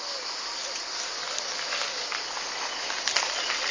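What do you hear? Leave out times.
Insects chirring steadily in a high band.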